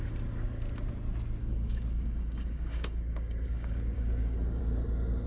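Diesel air heater running with a steady low hum, its note dropping to a lower hum about a second in as it switches into its low setting. Scattered light clicks and knocks over it.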